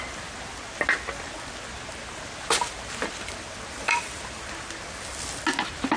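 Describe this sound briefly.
Dry split firewood sticks knocking and clacking against each other and a wire log rack as they are stacked by hand, in irregular sharp knocks, some with a short woody ring.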